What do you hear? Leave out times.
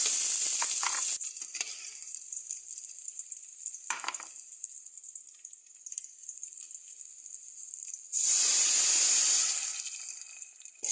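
Garlic and ginger sautéing in hot oil in a stainless steel pot: loud sizzling that comes in three spells and dies down between them. A few knocks of a spoon stirring against the pot.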